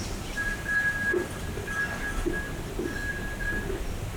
Ventejís, Valverde, Hierro, Santa Cruz de Tenerife, Santa Cruz de Tenerife, España - Silencio en la granja de Manuel
Recording made at the farm of Manuel.